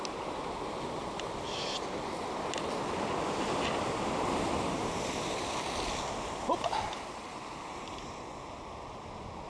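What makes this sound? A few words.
ocean waves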